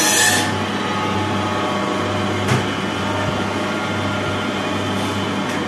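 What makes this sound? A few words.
band saw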